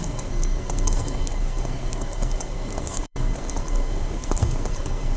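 A stylus tapping and scratching on a tablet screen as words are handwritten: a scatter of faint, light clicks over a steady low hum.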